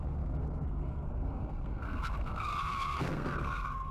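Car tyres screeching in a hard skid for about two seconds, starting near the middle, over the steady road and engine rumble of a moving car; a brief knock sounds partway through the screech.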